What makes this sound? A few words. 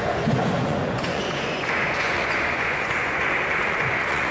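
applause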